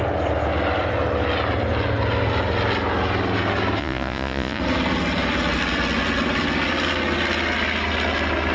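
North American B-25 Mitchell bomber flying past with its two Wright R-2600 14-cylinder radial engines running, a loud steady drone whose pitch sinks as it passes.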